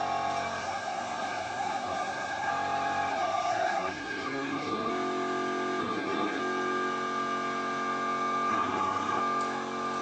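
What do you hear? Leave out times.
Flash butt welding machine humming steadily as it stands powered after a weld.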